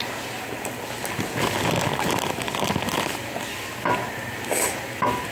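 Plastic crinkling as it is handled, in a dense crackly run lasting a couple of seconds, followed by two sharp clicks about a second apart.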